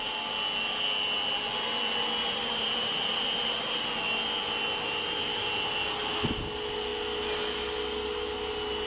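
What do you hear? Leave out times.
Plastic film agglomerator running.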